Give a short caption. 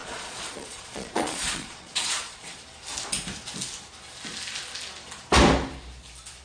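Driver climbing out of a Mazda Miata with small knocks and rustles.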